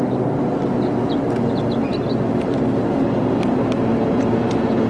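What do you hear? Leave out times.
Union Pacific diesel locomotive running steadily as it approaches at low speed, its engine hum growing slightly louder.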